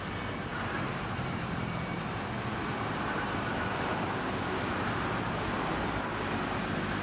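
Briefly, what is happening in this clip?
CAF Urbos light-rail tram coming to a stop at a platform.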